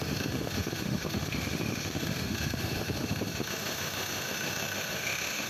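Ford Ranger 3.2 L five-cylinder diesel engine idling steadily, turning its newly fitted drive belt, and running fine with the new belt.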